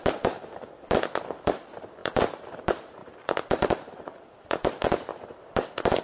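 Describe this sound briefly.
Jorge 'Ghost' 100-shot, 20 mm consumer firework battery firing.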